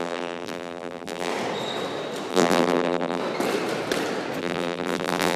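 Scattered thuds of squash balls echoing in a squash court hall, with a louder burst of noise about two and a half seconds in.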